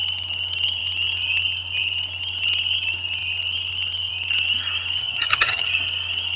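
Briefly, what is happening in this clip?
A dense chorus of frogs calling at night, their calls merging into one continuous high-pitched trill.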